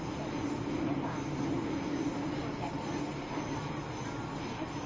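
MTR M-train electric multiple unit heard from inside the carriage while running: a steady rumble of wheels and running gear with a constant hum.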